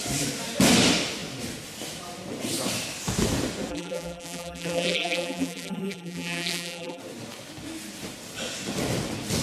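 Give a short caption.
Low talking broken by several thuds and slaps on judo tatami, as a judoka is swept to the mat and breaks her fall.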